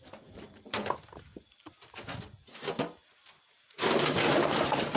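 Stones being tipped out of a steel wheelbarrow tray, clattering and tumbling onto a rock pile in a loud rush about four seconds in, lasting a second or two. Before that, a few separate knocks as the loaded barrow is jolted over rough ground.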